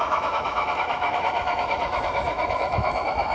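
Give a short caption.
Large-scale Bachmann narrow-gauge model steam locomotive and its passenger cars running on garden railway track: a steady rolling and whirring of metal wheels on the rails and the drive.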